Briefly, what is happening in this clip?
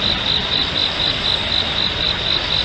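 Insect chirping.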